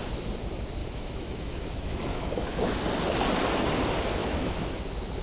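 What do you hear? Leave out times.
Small waves washing onto a pebbly beach.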